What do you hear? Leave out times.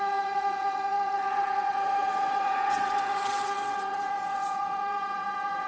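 Membrane forming press running with a loud, steady high-pitched whine, one tone with overtones.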